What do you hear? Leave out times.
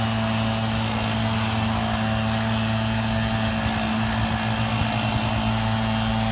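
Small petrol engine of a trike-mounted street litter vacuum running at high speed while the hose sucks up kerbside debris.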